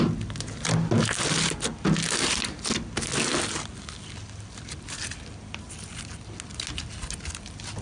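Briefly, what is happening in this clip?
Glittery slime squeezed, stretched and kneaded by hand, giving irregular clusters of sticky clicks, crackles and air-bubble pops.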